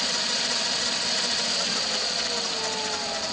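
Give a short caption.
Smarty AT-300 lathe's belt-driven spindle and its VFD-driven three-phase motor running at top speed, about 1150 rpm, with an uneven sound from the gears that drive the spindle encoder.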